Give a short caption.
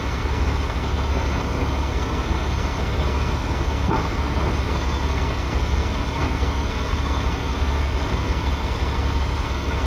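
Heavy oilfield truck's diesel engine idling steadily, heard from inside the cab.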